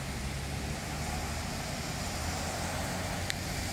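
Steady low rumble of car traffic on wet roads, mixed with wind buffeting the microphone.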